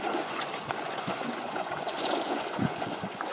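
Water lapping and sloshing against a drifting boat, with a few small knocks.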